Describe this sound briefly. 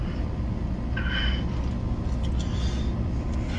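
Steady low hum of a pickup truck idling, heard from inside the cab.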